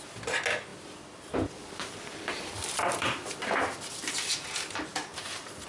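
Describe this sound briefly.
Handling noises on a wooden tabletop: small objects and cardboard pieces set down and moved, with scattered sharp clicks and taps at irregular intervals.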